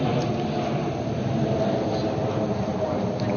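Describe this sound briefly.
Steady insect chirring from the grass.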